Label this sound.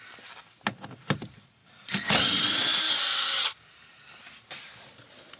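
impact wrench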